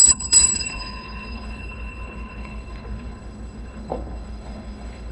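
Chrome desk service bell struck twice in quick succession by a cat's paw, ringing out and fading away over about two seconds.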